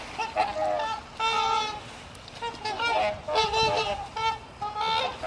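Several swans calling, a rapid run of short pitched calls that overlap at times, with one longer call about one and a half seconds in.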